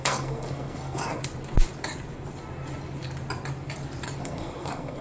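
Metal spatula stirring and scraping dry-roasting peanuts, roasted gram, garlic and curry leaves around a metal pan, with scattered scrapes and one sharp knock about one and a half seconds in. A faint steady low hum runs underneath.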